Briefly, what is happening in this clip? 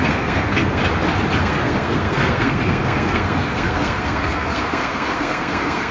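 Diesel-hauled container freight train passing.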